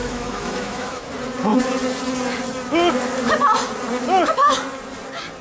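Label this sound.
hornets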